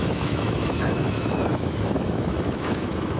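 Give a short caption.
Motorcycle under way on a road, heard from the rider's seat: the engine runs steadily under a continuous rush of riding noise.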